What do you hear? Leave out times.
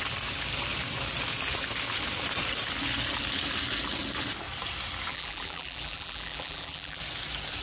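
Seasoned snapper frying in hot oil in a pan.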